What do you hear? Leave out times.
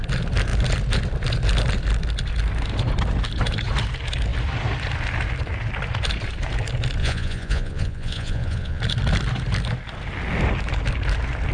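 Mountain bike ridden fast downhill over gravel and bare rock, heard from a handlebar-mounted action camera: steady wind rumble on the microphone, tyres crunching over stones, and the bike rattling with frequent sharp knocks.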